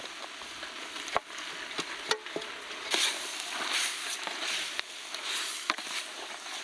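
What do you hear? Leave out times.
Ground onion, ginger-garlic paste and turmeric sizzling in hot cooking oil while being stirred.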